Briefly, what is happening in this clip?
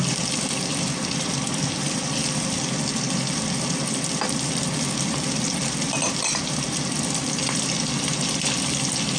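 Vegetables and egg sizzling in oil in a wok.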